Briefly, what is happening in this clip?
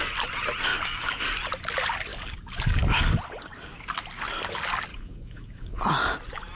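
Choppy sea water lapping and splashing against a small paddled boat.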